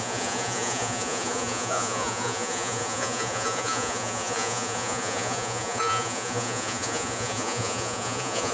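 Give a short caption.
Teriyaki sauce simmering and bubbling around chicken pieces in a stainless steel pan, under a steady buzzing hum. A few sharp taps come through.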